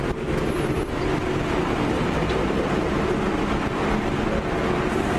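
BMW 325i's straight-six engine running at high, fairly steady revs under load, heard from inside the cabin along with wind and road noise.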